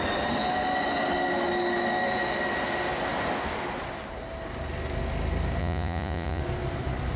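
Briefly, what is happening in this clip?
AnsaldoBreda Sirio tram passing close by with a steady high whine.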